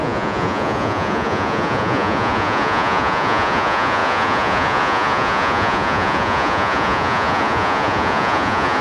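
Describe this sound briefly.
Steady road noise of a car driving through a road tunnel.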